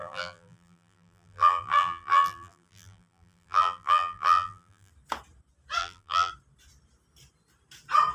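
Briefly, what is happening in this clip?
A dog barking in short runs of quick, high yips, again and again with brief pauses between the runs.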